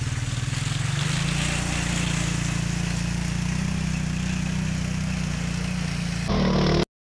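ATV engine running under light throttle, its pitch rising about one and a half seconds in as the quad wades into a stream, with water splashing around the wheels. Near the end a short, different engine sound comes in, then the sound cuts off abruptly.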